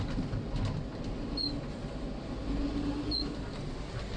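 Tugmaster terminal tractor running and rumbling steadily as it is driven in swerving slides over snow. Two short high chirps sound about a second and a half apart in the middle.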